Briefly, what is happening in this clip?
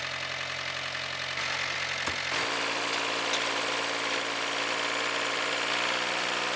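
Engine of a miniature model tractor running steadily.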